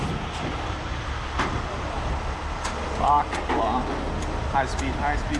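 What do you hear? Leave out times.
Heavy diesel trucks running with a steady low rumble, mixed with wind on the microphone.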